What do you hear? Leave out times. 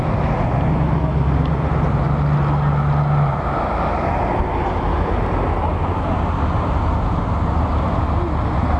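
A line of classic cars driving past one after another: engines running and tyres on the road.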